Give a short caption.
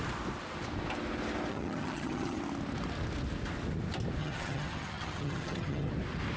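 Cars passing on the road, their noise swelling and fading, with wind gusting on the microphone for most of the stretch.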